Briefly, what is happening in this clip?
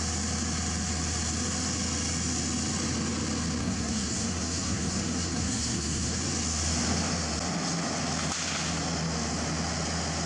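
Pindad Excava 200 excavator's six-cylinder Deutz diesel engine running steadily as the machine works, its low note shifting now and then with the load, under a steady high hiss.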